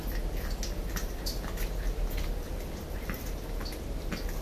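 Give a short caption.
Several cats eating, faint irregular wet chewing and smacking clicks, over a low steady hum.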